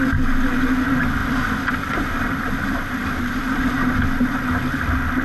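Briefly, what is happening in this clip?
Pogo 30 sailing yacht under way at sea.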